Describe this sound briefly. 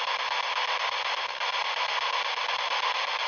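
Spirit box scanning through radio frequencies, giving out a steady hiss of radio static.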